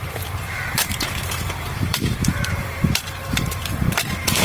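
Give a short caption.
Damascus steel hunting knife chopping into a tree trunk.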